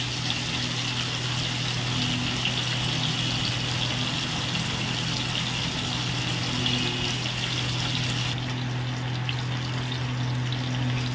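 Tilapia steaks frying in hot mustard oil in a frying pan: a steady sizzle and bubbling over a constant low hum. About two-thirds of the way through the hiss turns duller as the fish has browned.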